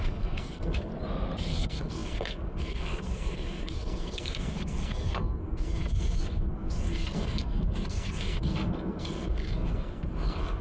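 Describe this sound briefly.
Aerosol spray paint cans hissing in many bursts, short and long, stopping and starting again and again as paint goes onto the freight car's side.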